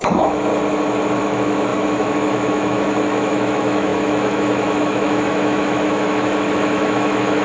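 Metal lathe spindle running at a steady speed, turning an ER32 collet chuck: an even mechanical hum with a few held tones. It cuts in abruptly with a click just after the start.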